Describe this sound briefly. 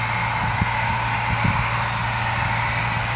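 Eurofighter Typhoon's twin EJ200 jet engines running at low taxi power: a steady rush and whine with a low hum underneath. A few brief low thumps are mixed in.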